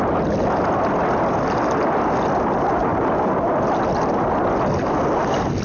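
Steady wind rushing over the microphone, with choppy lake water washing around the canoe.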